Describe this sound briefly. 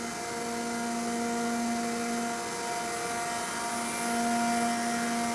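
CNC router spindle spinning a 2.5-inch fly cutter as it skims the spoilboard surface.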